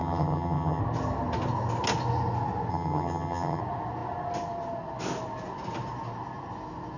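Driving-simulator audio of an electric train braking to a stop: a low running rumble with a motor whine falling in pitch, fading as the train slows. Several sharp clicks are heard, about half a second in and then every few seconds.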